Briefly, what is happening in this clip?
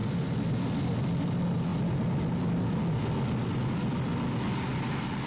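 Gas turbines of a Modified pulling tractor running flat out under load while it drags the weight sled: a loud, steady high-pitched whine over a dense low rumble.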